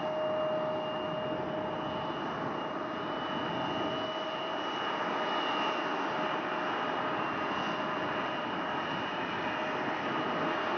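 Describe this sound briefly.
Airliner jet engines at takeoff thrust during a Boeing 787-9's takeoff roll and lift-off.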